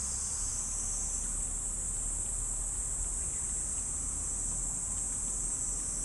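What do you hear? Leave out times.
A steady, high-pitched chorus of insects shrilling in the surrounding trees, shifting slightly in pitch now and then.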